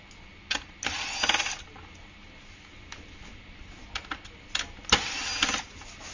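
Corded electric screwdriver run twice in short bursts of under a second each, about a second in and again about five seconds in, driving screws into a circuit board mount, with a few small clicks of the tool and screws between.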